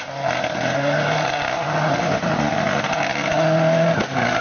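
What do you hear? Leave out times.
Ford Escort WRC and Escort RS Cosworth rally cars' turbocharged four-cylinder engines accelerating hard, one car after another, the engine pitch climbing and dropping back with each upshift.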